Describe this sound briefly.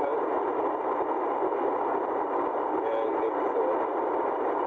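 Loud, steady hiss in a police car's in-car camera recording. Muffled voices come through it now and then and cannot be made out.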